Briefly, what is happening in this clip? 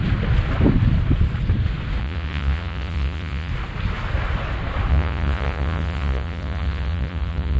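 Wind buffeting the microphone on an exposed seawall: a loud, steady low rumble that swells and dips with the gusts.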